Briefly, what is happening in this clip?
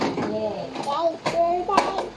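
A small child's voice talking and vocalising without clear words, with several sharp clicks and knocks as things are handled at the counter.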